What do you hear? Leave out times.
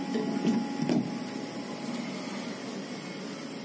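Steady hiss of room and recording noise.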